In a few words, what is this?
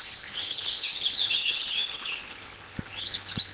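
pouring water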